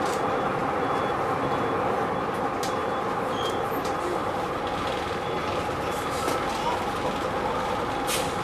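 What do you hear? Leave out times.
Bristol VR double-decker bus heard from inside the passenger saloon, its engine running with a steady drone and the body rattling now and then.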